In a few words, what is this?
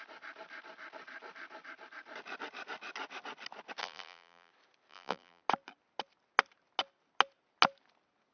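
hatchet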